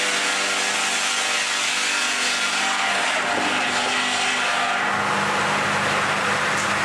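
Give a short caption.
Log sawing line running and cutting through a log: a steady motor hum under a dense hiss of cutting.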